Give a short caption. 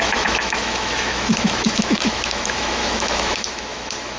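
A cat's claws scratching and catching on a sisal-rope scratching post.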